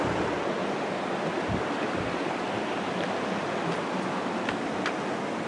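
River water rushing steadily over rocks, with a couple of faint clicks near the end.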